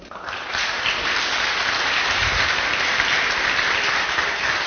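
Audience applause, starting about half a second in, building quickly and then holding steady.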